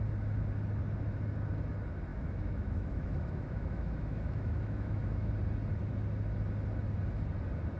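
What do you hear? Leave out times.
Steady road rumble and engine hum heard from inside a moving car's cabin.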